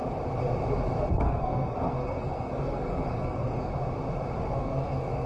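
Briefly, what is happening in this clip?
Steady rush of air and fan noise inside the flight chamber of an indoor vertical wind tunnel, with a low steady hum underneath.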